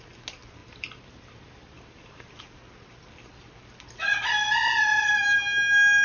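A rooster crowing once, starting about three and a half seconds in: a single crow of a little over two seconds that rises briefly and then holds a long steady note.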